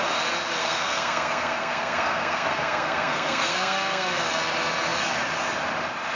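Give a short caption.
Bucket truck's engine running steadily to power the boom.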